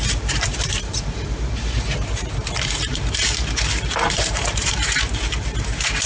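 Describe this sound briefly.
Crisp baked envelope pastries crackling and tearing as one is pulled from the tray and broken open, with parchment paper rustling.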